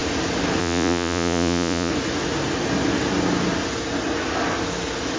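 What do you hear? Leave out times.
Steady mechanical drone with hiss, from running machinery such as a pump or fan.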